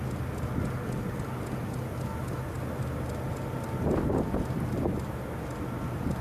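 Steady low drone of distant Union Pacific diesel locomotives approaching, with wind buffeting the microphone in gusts about halfway through.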